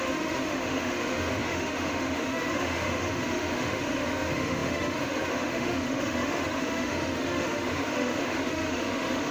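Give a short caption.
Maxxi Bimo 102 combine harvester's engine running steadily under load as the tracked machine crawls up the ramps onto a flatbed truck.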